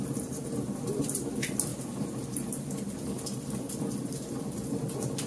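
Wood fire crackling: irregular sharp pops and snaps from burning logs over a low, steady background hum.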